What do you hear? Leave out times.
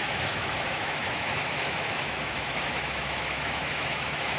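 Steady rain falling on a laid steel rebar mesh and wet ground, with a few sharp ticks standing out.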